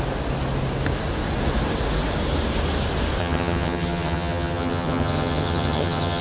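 Outdoor ambience: a steady rushing hiss, with a high, rapid trill twice, briefly about a second in and again for about two seconds past the middle.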